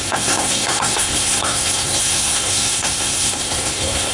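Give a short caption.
Minced garlic and sliced green onion sizzling in oil in a nonstick frying pan while a wooden spatula stirs them, with a few sharp knocks against the pan.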